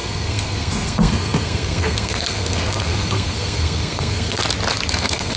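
Cardboard and packing rustling and crinkling as cats poke into an open box, in short clusters of crackles, the busiest near the end. A single dull thump about a second in.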